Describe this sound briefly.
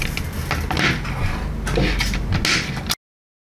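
Small gold-coloured magnetic balls clicking and rattling against one another as a strip of them is folded and pulled apart into blocks: many quick, sharp clicks.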